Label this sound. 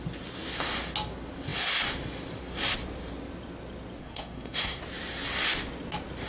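steam iron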